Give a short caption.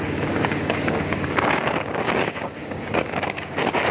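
Jet boat's engine running steadily under way, with wind buffeting the microphone in gusts.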